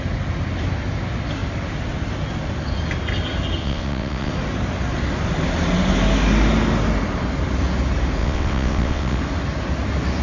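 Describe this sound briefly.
Road traffic, with motor vehicle engines running close by.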